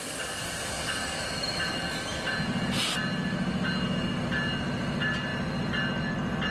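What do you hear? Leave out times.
Freight cars rolling slowly on jointed track behind a diesel locomotive, a steady rumble of wheels on rail with faint wheel squeal.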